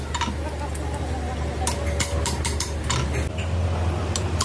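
Light metal clicks and clinks of tools and parts being handled during cylinder head work. They come irregularly, a few at a time, over a steady low hum that shifts about three and a half seconds in.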